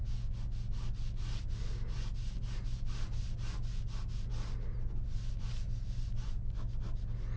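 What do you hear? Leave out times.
Ballpoint pen scratching on paper in runs of quick, short sketching strokes with brief pauses between them, faint over a low steady hum.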